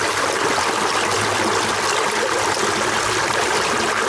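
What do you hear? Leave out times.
Shallow rocky stream running over and between stones in a small cascade, a steady, even water sound with no breaks.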